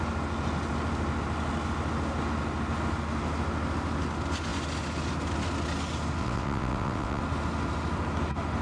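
Fire engine running steadily to drive its pump for the hose lines, a constant engine drone with a steady hum. A short hiss comes about four and a half seconds in.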